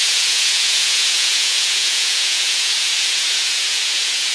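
Steady, even hiss of forest background, the rustle of trees in the wind, with no distinct events.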